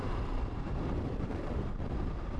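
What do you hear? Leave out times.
BMW F850GS parallel-twin motorcycle engine running under way, with wind and road noise on the helmet microphone.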